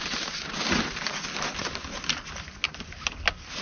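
Clothes and the portable dryer's fabric cover rustling as shirts on hangers are hung inside, with a few light clicks in the second half.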